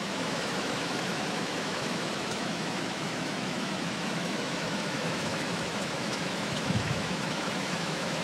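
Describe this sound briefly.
Steady rain falling, an even hiss.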